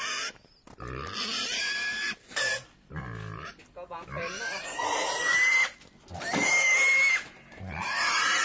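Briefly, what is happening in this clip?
A domestic pig squealing in distress as it is caught and held by people, long loud squeals one after another with short breaks.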